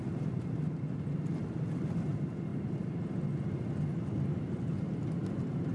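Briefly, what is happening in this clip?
Airliner's jet engines at takeoff thrust heard from inside the cabin: a loud, steady low roar through the takeoff run and initial climb.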